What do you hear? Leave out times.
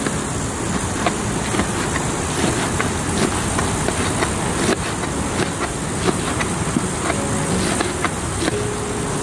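Insects buzzing and chirring steadily and high, with scattered sharp clicks of a knife chopping leeks on a metal plate.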